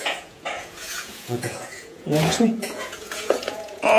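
Light clinks and scrapes of spoons and forks against stainless steel plates and bowls as people eat.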